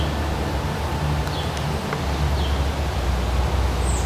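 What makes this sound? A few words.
animal call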